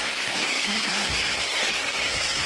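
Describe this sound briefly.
Water running steadily, as from a tap or hose during laundry washing, with a few light clicks.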